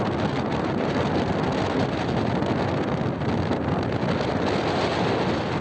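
Strong northeast-monsoon wind blowing across the microphone, a steady noise over the wash of rough surf breaking along the shore.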